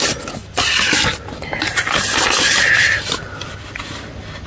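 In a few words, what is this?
paper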